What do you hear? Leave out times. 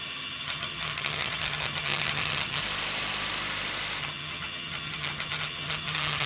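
Turbocharged car engine idling steadily.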